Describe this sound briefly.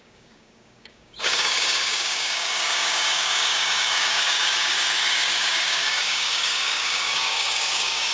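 Electric hand drill boring a hole into a wooden block, running at a steady speed in four bursts with short pauses between.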